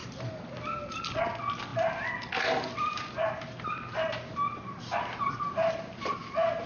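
Dogs barking excitedly: a steady run of short, high yipping barks, about two a second, with one louder bark about two and a half seconds in.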